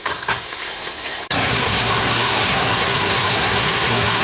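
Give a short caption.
Mutton frying in an aluminium pot: a steady sizzle with scattered sharp knocks and scrapes of a spoon stirring against the pot. The sizzle jumps abruptly in level several times.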